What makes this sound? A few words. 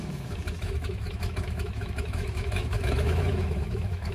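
boat engine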